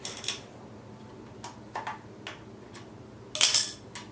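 Scattered metal clicks and taps as a 6 mm Allen T-handle loosens a motorcycle fork's axle pinch bolt, with a louder clatter of hand tools a little before the end.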